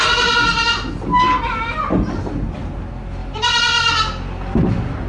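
Goats bleating: two long, loud bleats about three and a half seconds apart, with a shorter, fainter bleat between them.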